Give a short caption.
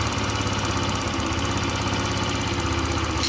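Small scooter engine running at a fast idle while its carburetor is being set.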